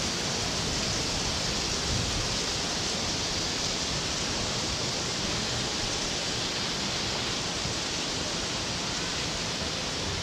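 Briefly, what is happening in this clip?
Steady rushing water noise from a lazy river, picked up by a camera held at the water's surface.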